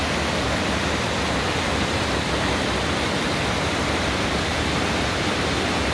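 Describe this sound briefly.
Rushing water of a stream cascading over rock slabs, a steady, even hiss.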